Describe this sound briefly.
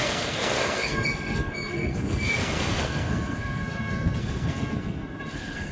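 A slow Southern Railway of BC freight train of loaded centerbeam lumber flatcars rolls past with a steady rumble and clatter of wheels and couplers.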